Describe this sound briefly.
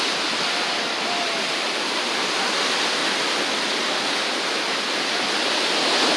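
Ocean surf breaking and washing up the beach in long swells.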